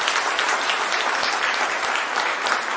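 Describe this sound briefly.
Audience applauding.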